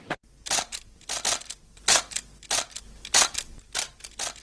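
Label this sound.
applause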